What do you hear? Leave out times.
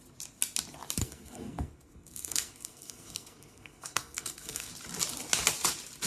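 Clear plastic shrink wrap crinkling and tearing as it is pulled off a cardboard product box. A few light handling knocks come first.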